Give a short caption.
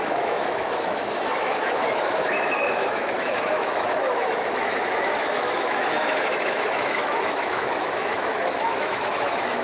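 Steady babble of many voices from a crowd, mixed with the whirr of battery-powered toy trains running along plastic track.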